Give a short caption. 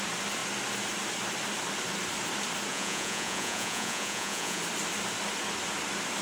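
Steady room noise, an even fan-like hiss with a faint low hum, unchanging throughout.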